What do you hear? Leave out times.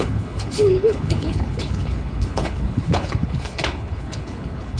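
An aerosol can of shaving foam being shaken, with scattered clicks and knocks.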